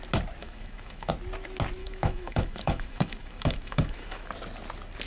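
A small hammer striking and chipping at the plaster and mud around a window opening in a mud-and-stone wall, about ten sharp knocks at an uneven pace of roughly two a second.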